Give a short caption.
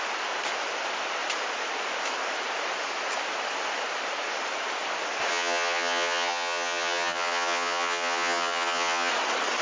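Shallow forest stream pouring over a low rock cascade.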